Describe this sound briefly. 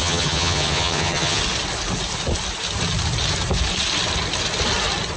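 Strong thunderstorm winds gusting against a stopped car, in repeated buffets with a heavy low rumble of wind on the microphone and rain blowing across the car.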